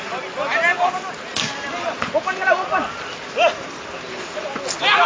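Volleyball struck by players' hands during a rally: sharp smacks less than one and a half seconds in, again about half a second later, and once near the end, amid spectators' shouting.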